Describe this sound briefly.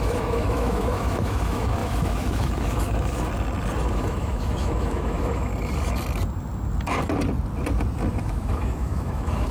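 RC scale rock crawler's electric motor and gears whirring as it creeps up a rock slab, with tyres scraping and ticking on the stone.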